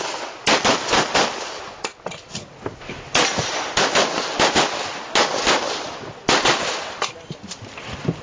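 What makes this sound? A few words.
pistol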